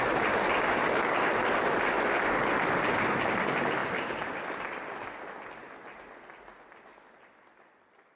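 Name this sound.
audience applause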